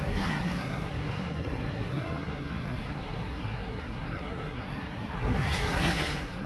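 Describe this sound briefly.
Car engine and road noise heard from inside the cabin while driving, a steady low rumble.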